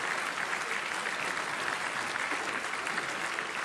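Audience applauding: steady, dense clapping of many hands that holds at an even level throughout.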